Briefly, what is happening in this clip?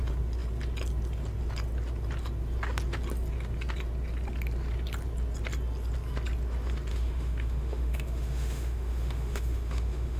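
Close-miked chewing of a McDonald's burger.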